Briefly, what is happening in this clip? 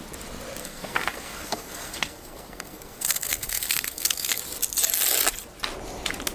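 Dry papery onion skin crackling and tearing as an onion is peeled by hand.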